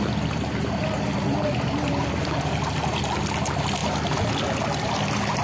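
Water trickling and splashing steadily down a tiered garden fountain into its basin.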